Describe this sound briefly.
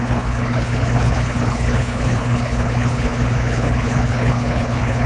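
Steady hum of an electric motor, an even drone that does not change.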